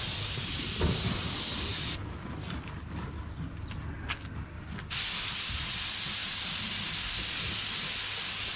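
Paint spray gun hissing as it sprays clear coat, in two passes: the hiss stops about two seconds in, starts again a little past halfway, and cuts off just before the end.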